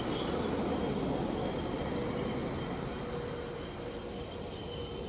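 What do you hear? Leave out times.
A Northern Class 195 diesel multiple unit running into the platform and slowing.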